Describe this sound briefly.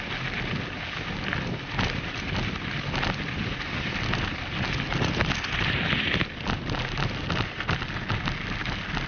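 Mountain bike's knobby tyres rolling over a loose gravel dirt track, a steady crackle of stones under the tyres, with heavy wind rumble on the microphone.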